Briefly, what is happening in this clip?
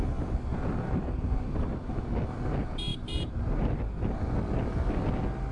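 Yamaha R15 V3's single-cylinder engine ridden at speed, its pitch rising as it revs, under a steady rush of wind and road noise. Vehicle horns honk.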